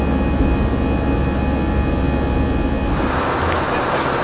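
Jet airliner's turbofan engines heard from inside the cabin on the runway: a steady low rumble with a thin, steady whine. About three seconds in, it changes abruptly to an even cabin hiss.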